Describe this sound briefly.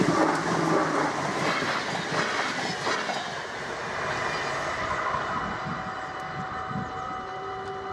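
Level-crossing warning bells ringing steadily with a fast repeating beat.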